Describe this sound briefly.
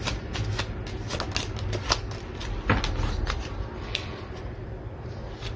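A deck of tarot cards being handled by hand, shuffled and laid out on a table.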